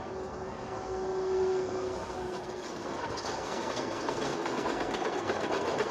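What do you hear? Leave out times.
Heavy construction machinery at work.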